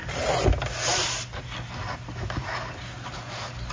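Paper trimmer cutting card stock: a sharp click as the blade is set down, then two scraping swishes, the second and louder one about half a second in, as the blade slides along the paper. Light paper rustling and taps follow.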